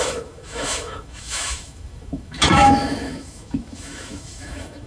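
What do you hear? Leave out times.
A hairbrush stroking through thick natural hair.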